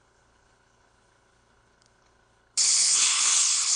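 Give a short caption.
Compressed air hissing from a blow gun into a carburetor's threaded hole in two long blasts.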